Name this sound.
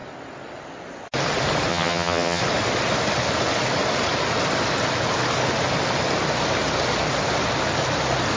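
stream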